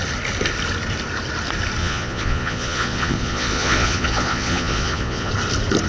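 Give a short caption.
Steady hiss of water, with a few sharp knocks.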